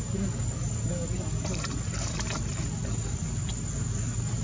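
Steady high-pitched drone of insects, with a few faint clicks about two seconds in.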